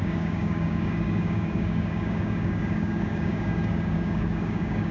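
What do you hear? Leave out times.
Helicopter heard from inside the cabin in flight: a steady low drone of rotor and engine, with a few faint, steady higher tones over it.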